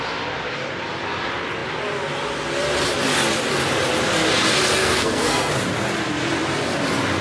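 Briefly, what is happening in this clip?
A pack of dirt-track race cars running laps on a dirt oval, their engines rising and falling as they pass through the turns.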